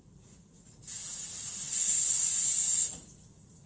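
Water running from a tap for about two seconds, growing louder partway through and then shut off.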